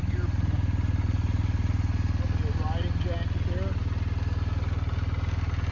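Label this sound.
motorcycle engine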